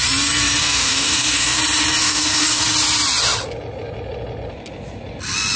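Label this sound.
RC excavator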